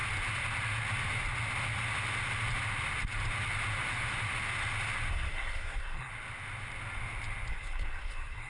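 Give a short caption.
Wind rushing over a GoPro camera on a mountain bike descending a paved road at speed, a steady loud rush.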